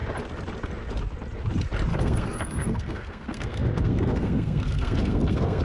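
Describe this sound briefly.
Enduro mountain bike descending a rocky dirt trail at speed: tyres running over dirt and stones with constant clatter and rattling of the bike from the rough ground.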